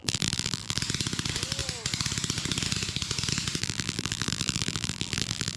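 Consumer firework barrage going off about a quarter second in, a rapid, unbroken string of crackling pops.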